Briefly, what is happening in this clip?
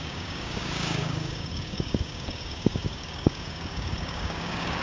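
Engine running and road noise from a vehicle travelling along a road.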